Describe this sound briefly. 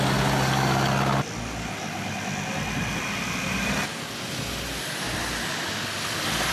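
Four-wheel-drive utes driving on soft sand tracks.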